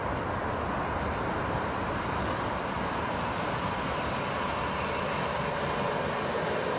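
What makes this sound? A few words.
train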